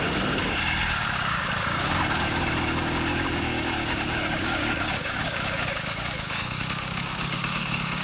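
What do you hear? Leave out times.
80cc two-stroke motorized-bicycle kit engine running while the bike is ridden, its pitch rising and falling with the throttle. The owner says it is running badly and not winding out, which he puts down to its intake and carburetor.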